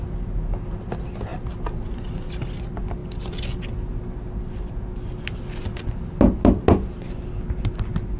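Soft plastic rustling and sliding as a trading card is slipped into a rigid clear plastic top loader, then three quick sharp knocks close together about six and a half seconds in. A faint steady hum lies underneath.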